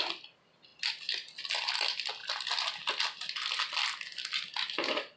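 Crackling, crinkling rustle of something being handled, made of many fine clicks. It starts about half a second in and stops shortly before the end.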